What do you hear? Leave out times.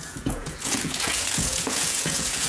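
A cardboard trading-card box being unwrapped and opened by hand: plastic wrap crinkling, cardboard rubbing and light knocks.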